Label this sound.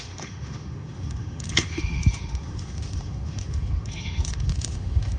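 goat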